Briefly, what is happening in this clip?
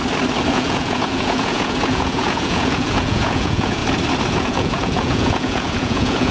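Small go-kart engine running hard, driving a paddle wheel that churns the water and throws up spray; the wheel is geared too high and spins too fast.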